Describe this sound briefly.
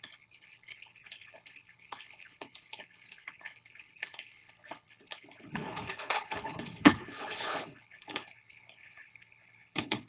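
Eggs frying in a non-stick frying pan: scattered crackles and pops of spitting fat.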